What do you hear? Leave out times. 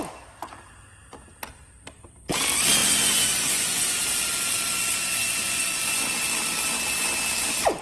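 Cordless power ratchet with an extension and 12mm socket running out intake manifold bolts.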